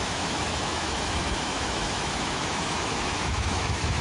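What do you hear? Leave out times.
Steady rushing of spring water spilling over low rock ledges.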